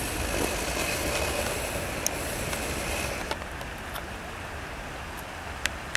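Steady wind rumble on the microphone over a river running with broken ice, with a hiss of moving water and a few faint sharp clicks. The noise eases about three and a half seconds in.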